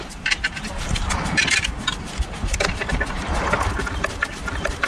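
Scattered light clicks and taps from a hex driver turning stainless screws into a carbon-and-aluminium hydrofoil fuselage and the foil parts being handled, with a small cluster of sharper clicks a little under two seconds in.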